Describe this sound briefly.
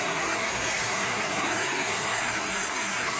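Electric facing (milling) cutter and hydraulic unit of a hydraulic butt fusion machine running with a steady motor hum while the pipe ends are trimmed.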